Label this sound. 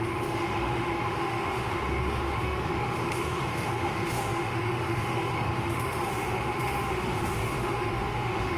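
adhesive tape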